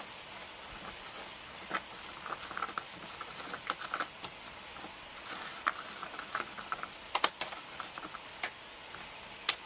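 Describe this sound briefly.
Small wooden jigsaw pieces clicking and clattering as hands pick them up, drop them and slide them across a cork board. The sharp taps come in quick irregular clusters, with short stretches of sliding rustle between them.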